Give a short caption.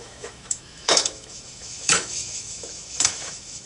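Plastic toy parts of a baby activity centre clicking and clacking as a toddler handles them: scattered light taps with a few sharper, louder knocks.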